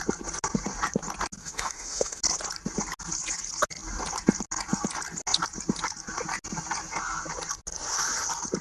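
Close-miked mouth sounds of eating rice and curry by hand: chewing, with irregular wet smacks and clicks of the lips and mouth.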